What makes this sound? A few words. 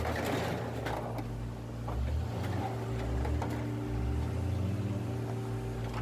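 wheel loader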